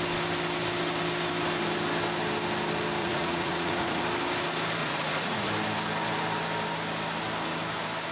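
Tormach 770 CNC mill running a 3/16-inch ball end mill through a light knurling toolpath: a steady hum from the spindle under an even, loud hiss from the air-blast coolant nozzle, easing off slightly near the end.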